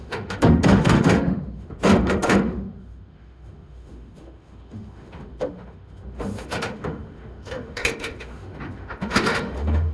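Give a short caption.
Handling noises of nylon cord being wrapped and pulled tight around metal square tubing: rope rubbing and sliding.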